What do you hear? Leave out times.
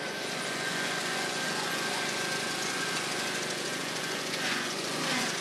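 Riding lawn mower's engine running steadily while the mower is driven along.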